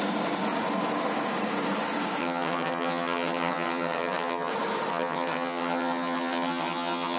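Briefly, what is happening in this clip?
Massey Ferguson 2635 tractor running steadily under load, driving a super seeder whose rotary tiller churns maize stubble and soil as it sows wheat in the same pass.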